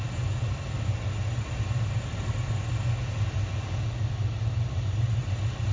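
Steady low rumble of airflow and engines heard inside a Dassault Falcon 7X business jet's cockpit on short final approach, with no change in pitch or level.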